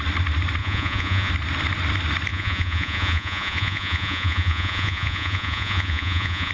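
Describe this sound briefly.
Steady running noise of a vehicle travelling on the road.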